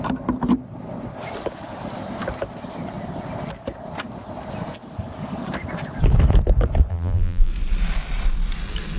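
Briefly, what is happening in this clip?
Green painter's masking tape being peeled off a narrowboat's freshly painted steel side, with short ripping and scraping noises.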